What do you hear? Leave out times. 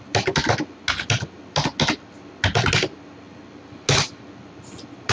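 Computer keyboard keystrokes in irregular short runs and single presses with brief pauses, as an IP address is typed in.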